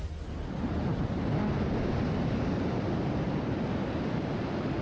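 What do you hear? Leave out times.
Sea surf breaking and foaming over shoreline rocks.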